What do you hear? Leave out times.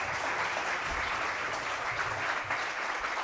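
Audience applauding steadily.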